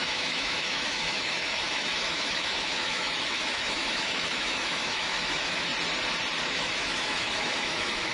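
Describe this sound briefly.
Band sawmill blade sawing lengthwise through a hard acacia log, giving a steady, even noise throughout.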